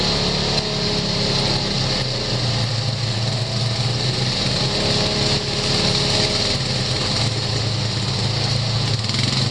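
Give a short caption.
Side-by-side UTV's engine running steadily as it drives along a rough dirt trail.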